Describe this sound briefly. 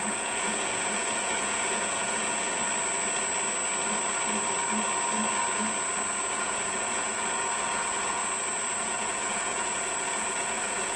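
VFD-driven metal lathe running with its gears whirring and a steady high whine, while a parting tool cuts a thread-relief groove in a steel tee-bolt blank.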